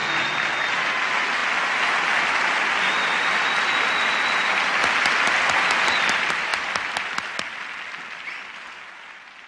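Audience applause, an even wash of many hands clapping, with a few sharp close hand claps standing out about four and a half to seven and a half seconds in. The applause then fades away over the last few seconds.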